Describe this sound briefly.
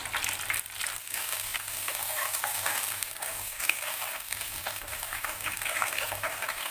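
Breaded chicken katsu cutlets deep-frying in hot oil in a pan, a steady crackling sizzle from cutlets fried golden brown.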